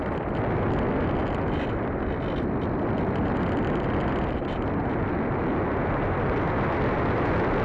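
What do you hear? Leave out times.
Loud, steady wind rush over the microphone of an 808 keychain camera mounted on the tail of a small RC foam plane in flight.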